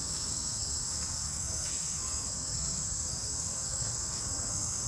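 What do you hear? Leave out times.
Steady high-pitched chorus of insects droning without a break.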